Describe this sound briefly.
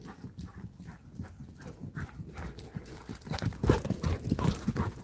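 Two dogs playing.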